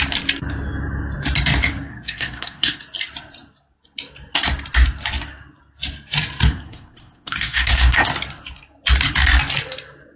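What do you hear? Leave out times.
Snap-off utility knife blade cutting into crumbly soap blocks.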